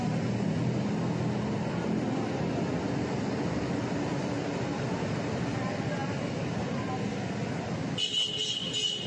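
City road traffic: cars driving past close by, with a steady rumble of engines and tyres. About eight seconds in, a brief shrill high-pitched sound cuts in for about a second.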